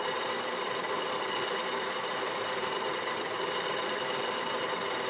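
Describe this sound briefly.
Metal lathe facing a cast aluminum blank: steady machining noise with a constant high-pitched whine as the tool cuts across the spinning face.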